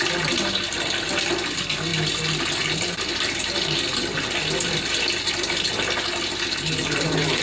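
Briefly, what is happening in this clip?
Water running steadily from a stone fountain's spout, a thin stream splashing onto stone.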